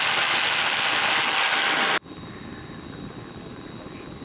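Single-engine light aircraft engine and propeller at takeoff power, heard as loud, even cabin noise during the takeoff roll. About two seconds in the sound cuts out abruptly, leaving a much quieter low rumble with a thin, steady high whine.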